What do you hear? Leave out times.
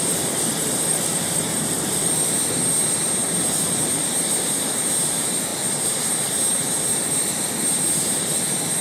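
F/A-18 Hornet jet fighters taxiing, their twin General Electric F404 turbofans running steadily: a continuous jet rumble with a thin, steady high whine over it.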